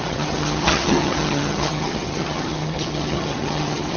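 Pool water splashing and churning as a man runs in the water, pumping his arms, with a few brief louder splashes. A steady low hum and hiss run underneath.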